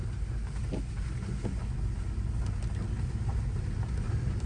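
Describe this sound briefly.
Steady low road rumble inside an Audi's cabin as it drives along a gravel road, tyres and running gear over loose gravel.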